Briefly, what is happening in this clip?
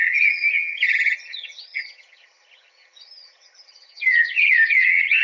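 A songbird singing.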